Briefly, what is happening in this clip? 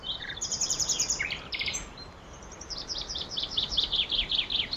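Songbirds singing in short, high, trilled phrases: one quick run of notes falling in pitch and two rapid trills, with pauses between them.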